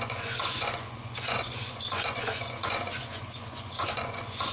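Risotto rice and diced onion stirred with a spoon in a hot non-stick pot with olive oil: the grains scrape and rattle with irregular strokes over a steady sizzle. This is the toasting stage, when the rice turns glossy and translucent before any liquid goes in.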